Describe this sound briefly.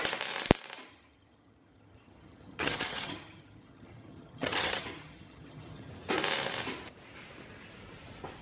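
MIG welder tack-welding steel reinforcement plates onto a car's strut tower.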